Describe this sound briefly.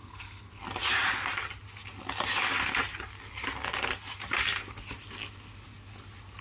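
Pages of a thin paperback picture book rustling as they are handled and turned, in several short rustles.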